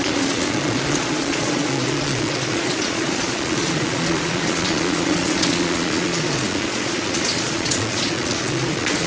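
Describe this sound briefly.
Steady rain falling on concrete and roofs, with scattered sharper drips.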